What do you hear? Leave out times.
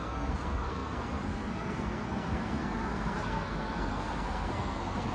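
City street traffic: cars driving along the road, a steady wash of traffic noise with a low hum.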